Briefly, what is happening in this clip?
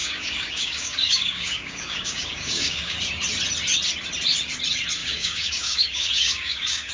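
Budgerigars chirping and warbling, a dense, continuous budgie chatter.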